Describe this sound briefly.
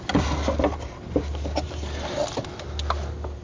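A flathead screwdriver prying at the plastic quick-connect clip of a PCV breather hose, working it over the edge of its fitting: a string of light, irregular clicks and scrapes.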